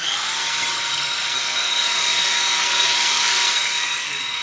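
Hair dryer switched on with a click, its motor whining up in pitch over about half a second and then running steadily with a high whine over the rush of blown air. It gets a little quieter near the end.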